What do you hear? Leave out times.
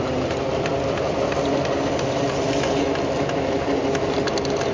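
Creek water rushing over rocks.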